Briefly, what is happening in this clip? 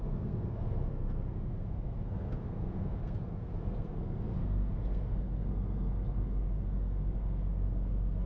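Scania P410 truck's diesel engine and road noise heard from inside the cab while driving, a steady low drone.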